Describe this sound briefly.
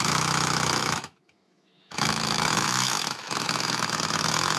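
Hammerhead HCID120 12-volt cordless impact driver / auto-hammer in auto-hammer mode, hammering a nail down into a pine block.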